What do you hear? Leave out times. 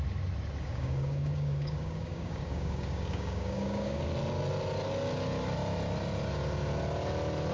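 A 1976 Ford F-350 Super Camper Special pickup's V8 revving under load as it drags a weight-transfer pulling sled over dirt.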